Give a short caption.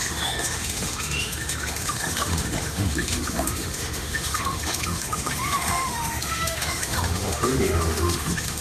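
Water running from the spout of a stone garden fountain and splashing down into its basin, a steady sound.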